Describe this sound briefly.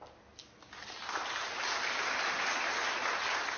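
Snooker audience applauding a good pot.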